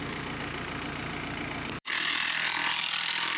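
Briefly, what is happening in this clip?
Tractor engine idling steadily.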